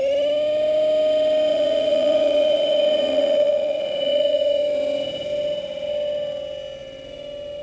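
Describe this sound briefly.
Electric motors of an RC A-10 Warthog model jet (twin ducted fans plus propellers), first whining in short uneven bursts of rising and falling pitch with sharp clicks. After a brief cut.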